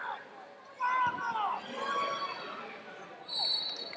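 Voices in a large arena hall shouting in short, rising-and-falling yells. A dull thud comes about a second in, and a steady high whistle-like tone sounds for about half a second near the end.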